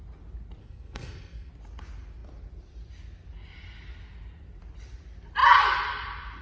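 Jiu-jitsu kata performer's sharp breaths and a few soft thuds, then a loud kiai shout about five seconds in: one yell that trails off over about a second.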